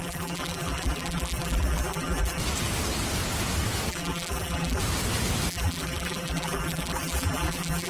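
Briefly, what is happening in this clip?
Heavy rain falling steadily.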